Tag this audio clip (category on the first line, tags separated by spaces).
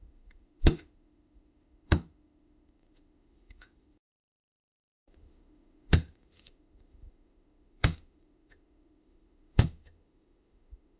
Sound effects > Objects / House appliances
punch stab slice